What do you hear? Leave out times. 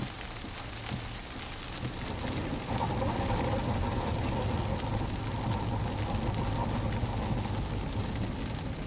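Heavy rain pelting a moving vehicle, heard from inside the cabin over the steady low rumble of the engine and tyres on a flooded road, swelling and easing a little in waves.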